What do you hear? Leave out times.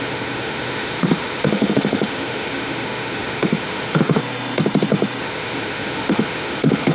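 Computer keyboard being typed on.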